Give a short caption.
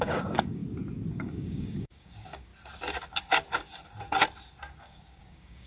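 Camping cookware being handled: a metal cook pot.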